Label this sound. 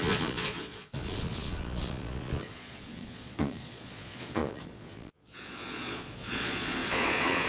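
masking tape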